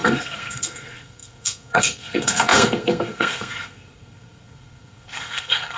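Hands handling seat-cover material and sewing tools at a stopped sewing machine: rustling and light metallic clicks in irregular clusters, with a sharp click about two and a half seconds in.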